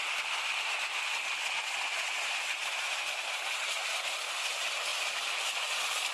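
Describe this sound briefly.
Mountain stream rushing and splashing over rocks close to the microphone, a steady loud hiss of water.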